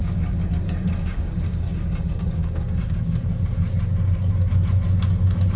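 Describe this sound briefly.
Steady low rumble and hum of a running train, heard inside its toilet cubicle.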